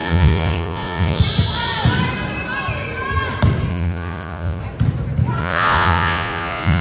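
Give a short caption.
Indoor volleyball play echoing in a large gym: repeated thuds of the ball being hit and landing, sneakers squeaking on the hardwood floor, and players calling out and shouting.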